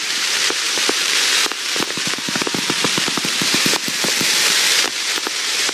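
Aerial fireworks crackling: a dense, continuous patter of many small pops over a fizzing hiss from glittering crackle stars and rising tails.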